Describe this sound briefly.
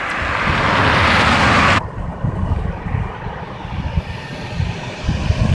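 Motor vehicles passing on a road.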